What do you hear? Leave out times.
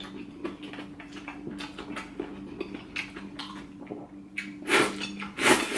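Close-up eating sounds: chopsticks clicking and scraping against ceramic plates and bowls.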